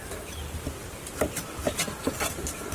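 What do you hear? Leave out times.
Kitchen knife cutting boiled bamboo shoot down onto a thick wooden chopping block: about a dozen irregular knocks of the blade on the wood.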